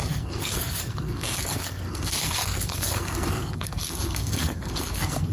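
Footsteps crunching through dry fallen leaves on the woodland floor, faint and irregular.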